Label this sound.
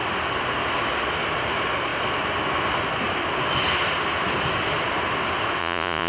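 metro train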